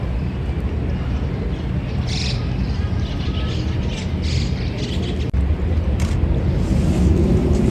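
Small birds chirping in short calls over a steady low background hum, with one sharp click about halfway through.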